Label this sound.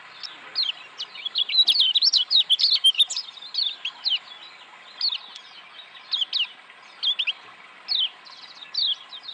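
white-eye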